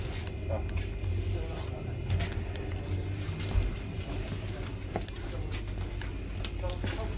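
Grocery shop ambience: a steady low hum with faint background voices and scattered small clicks and rustles.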